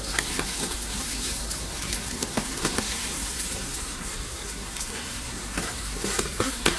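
Eggs sizzling in a small frying pan on a camp stove while being stirred and scrambled, with scattered clicks and scrapes of the spatula against the pan. Salt is shaken over the eggs partway through.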